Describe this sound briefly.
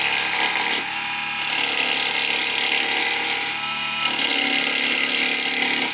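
Scattered knocks and clicks as a cedar blank is fitted between the centres of a wood lathe.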